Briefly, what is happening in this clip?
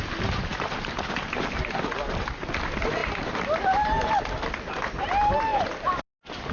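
Runners' feet pounding on tarmac in a running pack under a steady rumble of movement noise, with indistinct voices throughout.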